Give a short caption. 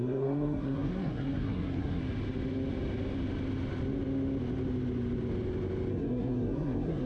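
Kawasaki Ninja ZX-10R's inline-four engine heard from the rider's seat while riding.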